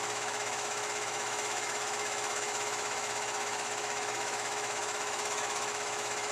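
Film projector running: a steady mechanical whir with a constant tone underneath.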